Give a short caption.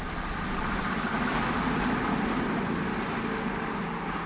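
Two coupled CrossCountry Class 220 Voyager diesel-electric units running through at speed.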